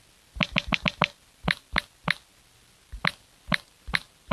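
Key-press clicks of an Android phone's on-screen keyboard as text is typed: short, sharp clicks at an uneven pace, a quick run of five about half a second in, then single taps spaced out with a pause near the middle.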